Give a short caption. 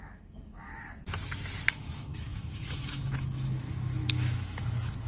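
A sheet of paper being folded and creased by hand, rustling, with a few sharp crackles as it is pressed flat, over a low steady hum.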